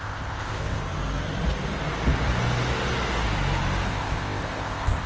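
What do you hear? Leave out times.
Low rumble of a motor vehicle's engine running.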